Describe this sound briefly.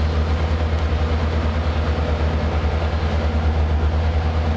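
Logset forest machine's diesel engine running steadily with a deep, even hum.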